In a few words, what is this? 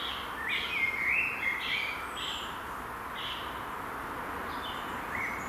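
bird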